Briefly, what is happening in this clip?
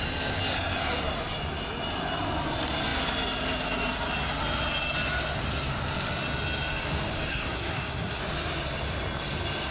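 Large scale radio-controlled Swiss Lama helicopter in flight, its onboard turbine sound module giving a steady high turbine whine over the noise of the rotor.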